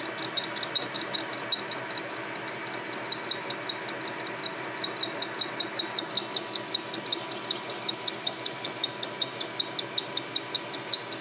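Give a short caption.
Metal lathe turning down a welded steel bush hog shaft on a slow power feed.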